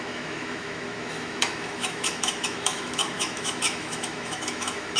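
Steel knife and fork clicking and scraping on a ceramic plate as a steak is sawed into pieces: a quick, irregular run of small clicks, with a louder clink near the end, over a low steady hum.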